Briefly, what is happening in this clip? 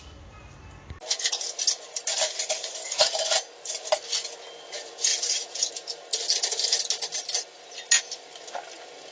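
Kitchen clatter of steel utensils and dishes being handled.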